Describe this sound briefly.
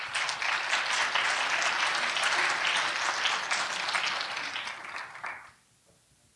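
Audience applauding.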